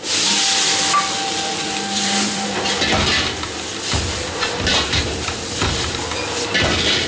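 Food sizzling and frying hard in a wok over a high flame, with a metal ladle scraping and clattering against the wok. It starts abruptly a little under half a second in.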